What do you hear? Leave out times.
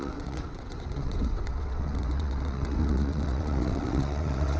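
Road noise from a fixed-gear bicycle ridden through city traffic in the rain: a steady rush of tyre and wind noise with passing motor traffic.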